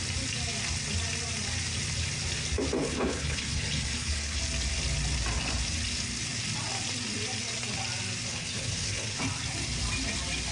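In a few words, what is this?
frying pan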